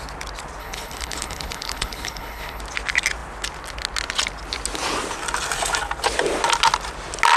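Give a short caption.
Plastic trail camera being handled: the case and battery tray clicking and AA batteries rattling as the drained batteries are swapped for new ones. Irregular sharp clicks and short scraping rattles.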